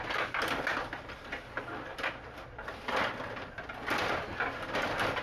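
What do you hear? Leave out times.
Stiga rod hockey game in play: irregular clicking and clattering of the control rods and plastic players, with the puck knocking against sticks and boards, coming in quick clusters of sharp clicks.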